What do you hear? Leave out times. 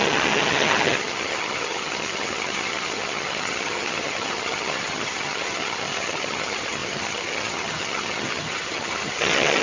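Small mountain creek running high after rain, a steady rush of water splashing down over rocks.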